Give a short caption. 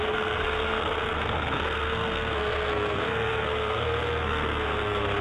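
Honda CBR250RR's inline-four 250 cc engine racing at high revs, heard onboard and loud.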